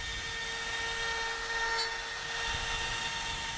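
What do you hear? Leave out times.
CNC router spindle with a small end mill cutting a profile groove into a wooden board: a steady high whine.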